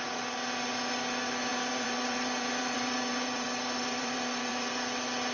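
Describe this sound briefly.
Phlatprinter CNC router cutting a fibreglass sheet: the spindle runs at a steady whine made of several constant tones, with no change in pitch or loudness.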